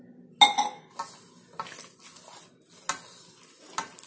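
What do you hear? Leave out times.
Hands mixing and kneading crumbly gulab jamun dough in a large stainless steel plate: soft rubbing and scraping, with a handful of sharp knocks against the steel.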